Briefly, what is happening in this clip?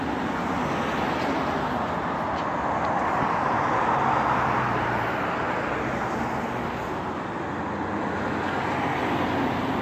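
Street traffic: several vehicles driving past close by, one after another, each swelling and fading.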